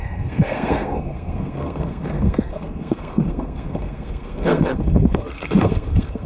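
Wind buffeting the microphone and water lapping against a small boat's hull, with scattered knocks and rubbing as a rope, likely the anchor line, is hauled in by hand over the side.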